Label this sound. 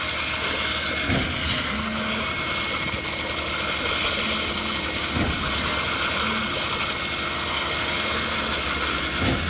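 concrete pump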